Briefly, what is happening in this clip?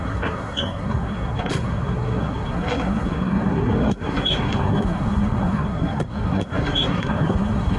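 Horse-drawn wagon rolling with a steady low rumble. Sharp knocks and thuds come at irregular moments, about a dozen in all, as the wagon rattles and sprout mats are tossed off it.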